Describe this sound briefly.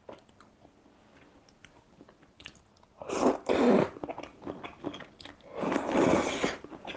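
Close-miked eating sounds of seafood aglio e olio pasta.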